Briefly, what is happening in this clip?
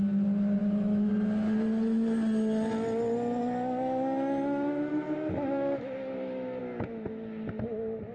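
Fiat 500-bodied hillclimb racer with a naturally aspirated V8 accelerating hard, its note climbing steadily.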